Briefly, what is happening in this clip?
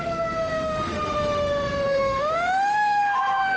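Fire truck siren sounding as the apparatus responds.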